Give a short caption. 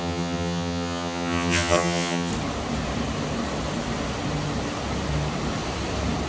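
Steady outdoor background noise, a continuous hiss over a low rumble.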